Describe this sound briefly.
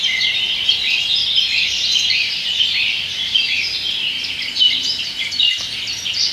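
Many birds chirping and calling at once in a dense, unbroken chorus of high-pitched chirps.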